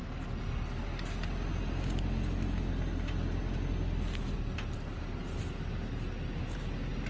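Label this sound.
truck engine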